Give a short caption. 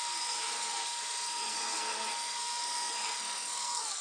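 Electric belt sander, clamped upside down as a bench sander, running with a steady motor whine.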